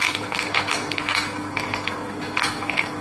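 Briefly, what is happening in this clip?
Irregular plastic clicking and rattling from the clockwork toy tractor's plastic gear train as its wheels and gears are turned by hand.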